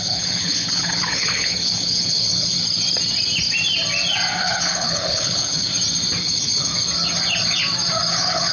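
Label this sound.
rooster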